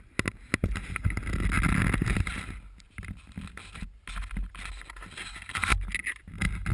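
Wind buffeting a wearable camera's microphone in a low rumble, loudest about one to two seconds in and again near the end, with many short knocks and rustles from handling as the landed parachute canopy and gear are gathered up.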